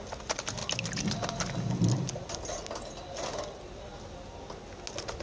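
Budgerigar bathing in a shallow water dish: quick splashes and wing flutters in the water, in short irregular clicks, with a brief low sound about half a second in. The splashing thins out in the second half.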